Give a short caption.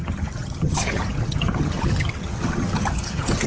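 Kayak paddle strokes: the double-bladed paddle dipping into the water on alternating sides.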